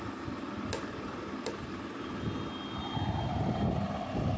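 A metal spoon clinks twice against a glass plate, about a second in and again under a second later, over a steady low rumble that grows louder for the last couple of seconds.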